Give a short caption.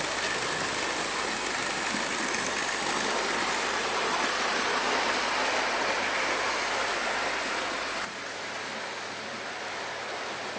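Hornby OO gauge model steam locomotive, a DC-powered Princess Royal Class, hauling its coaches round the track: a steady whirring rumble of motor and wheels on the rails.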